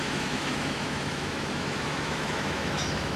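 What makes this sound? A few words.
vehicle engine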